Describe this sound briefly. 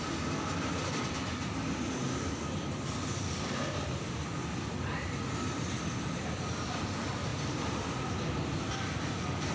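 Freight train of steel covered wagons (BOXNHL) rolling past close by: a continuous rumble of wheels on rail.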